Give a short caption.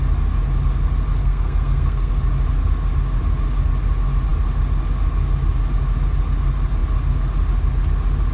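Twin diesel engines of a motor yacht idling steadily with a continuous low rumble, as the boat eases out of its slip.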